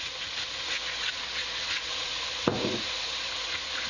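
Diced onion, carrot and celery frying in an enamelled cast-iron Dutch oven: a steady sizzle with fine crackling. A single sharp knock sounds about two-thirds of the way through.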